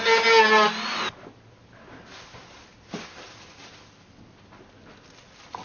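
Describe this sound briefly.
Handheld rotary tool with a sanding drum running on the wooden box.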